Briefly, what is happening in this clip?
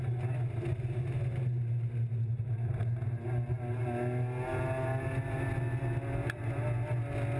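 BMW E36 325's M50 straight-six engine running hard at race pace, heard from inside the stripped cabin.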